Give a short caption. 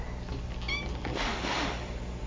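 Steam iron pressing a folded cotton mask edge on a pressing board: two short hisses.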